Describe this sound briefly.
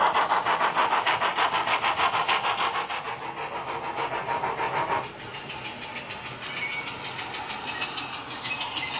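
Steam locomotive sound from a Wheeltappers DCC sound decoder in a Bachmann pannier tank model, played through its small onboard sugarcube speakers as the model runs: a steady, rapid run of exhaust chuffs.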